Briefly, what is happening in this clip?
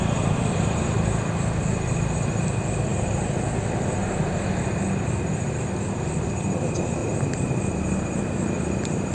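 Low engine rumble that slowly fades away, with a faint steady insect trill that becomes clearer as the rumble dies down.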